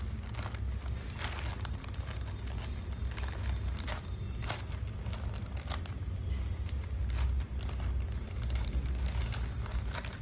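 Plastic courier mailer bag crinkling as it is handled and snipped open with scissors: scattered sharp crinkles and snips, over a steady low hum.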